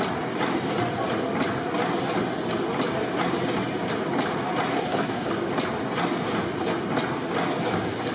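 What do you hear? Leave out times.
600 HP Snow pipeline compressor engine, a four-stroke gas engine with two double-acting tandem cylinders, running steadily. Its valve gear and rods make a continuous mechanical clatter with a regular clicking beat.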